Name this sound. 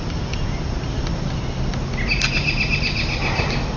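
bird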